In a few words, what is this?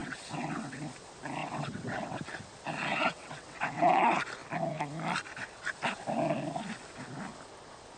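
dog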